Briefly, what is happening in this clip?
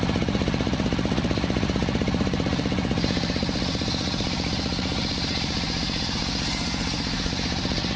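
Bench-mounted circular saw running with a steady drone while ripping salam wood into planks. Each pass through the wood adds a high hissing whine.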